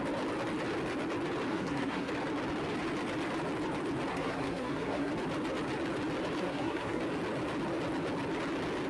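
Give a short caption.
Dense, unbroken roar of a huge crowd cheering and shouting, very loud throughout.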